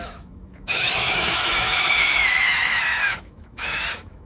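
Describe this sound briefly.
Electric motors and gearboxes of a radio-controlled toy wheel loader whining in stop-start bursts as it drives and works its bucket. Some bursts are short.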